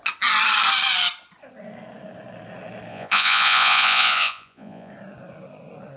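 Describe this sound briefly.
A small flat-faced dog howling with its head thrown back.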